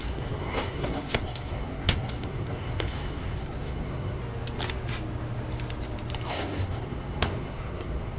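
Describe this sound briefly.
Wide washi tape being pulled off its roll and pressed down on watercolour paper on a clipboard.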